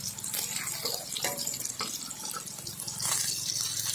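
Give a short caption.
Pork slices sizzling as they fry in oil in a metal wok.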